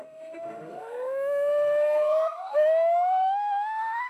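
White-cheeked gibbon calling loudly: a few softer rising notes, then two long notes that each climb steadily in pitch, the second climbing higher.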